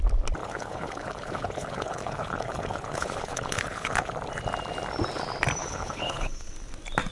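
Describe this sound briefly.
A dog and a man scuffling and treading on grass over a strong low rumble.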